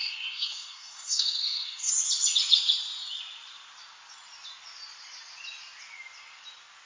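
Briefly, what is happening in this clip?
Birds chirping and trilling in several louder bursts, with quieter chirping between.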